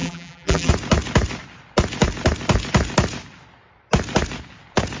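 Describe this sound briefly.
Rapid semi-automatic fire from a Zastava ZPAP AK-pattern firearm.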